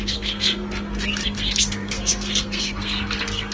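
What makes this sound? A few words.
budgie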